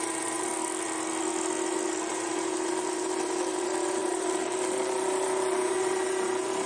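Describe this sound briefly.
Small benchtop power saw running steadily with a constant hum, its thin blade cutting through 6 mm plywood with a taped paper template.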